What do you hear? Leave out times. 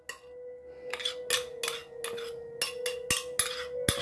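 Metal spoon scraping and clinking against the inside of a glass blender jar in many short, irregular strokes, scooping out thick turmeric paste.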